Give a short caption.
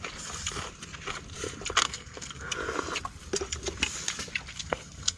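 Close-up eating sounds as people eat opened sea urchins and rice by hand: many short smacks, slurps and light clicks, scattered and irregular.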